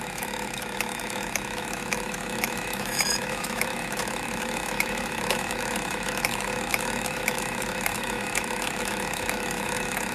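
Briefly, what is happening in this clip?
Mechanical puppet automaton running: a steady mechanical whir with many small clicks as its screw spindle drives a carriage along a track of cams and pawls that work the figures.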